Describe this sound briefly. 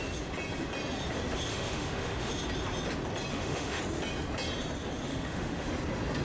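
Freight train of covered hopper cars rolling past at close range: a steady loud rumble of steel wheels on rail, with repeated clickety-clack from the wheels crossing rail joints.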